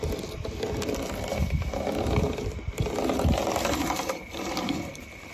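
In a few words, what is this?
handling noise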